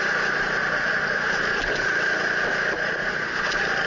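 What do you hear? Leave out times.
Go-kart engine heard from on board, running hard around a track, its pitch rising and falling again and again as it slows for corners and accelerates out of them, over a steady high hiss.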